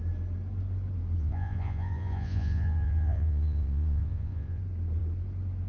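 A rooster crowing once, a call of about two seconds that starts a little under one and a half seconds in, over a steady low rumble.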